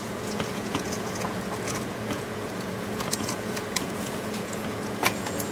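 Scattered small clicks and taps of a circuit board and its wire connector being handled and seated in a vacuum cleaner's plastic handle housing, with one sharper click near the end. A faint steady hum runs underneath.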